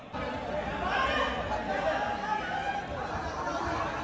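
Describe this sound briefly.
Several people talking and calling out at once in a large echoing hall.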